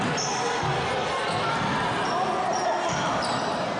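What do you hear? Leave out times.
A basketball bouncing on a gym floor as children dribble during a game, ringing in a large hall over a steady background of voices.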